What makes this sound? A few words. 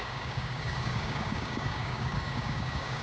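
truck engine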